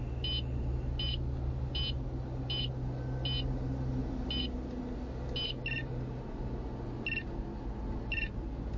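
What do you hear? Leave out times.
Beltronics RX65 radar detector sounding its Ka-band alert.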